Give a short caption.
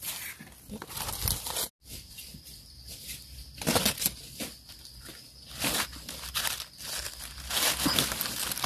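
Dry fallen leaves crackling and rustling as gloved hands brush the leaf litter aside and dig around mushrooms in dry soil.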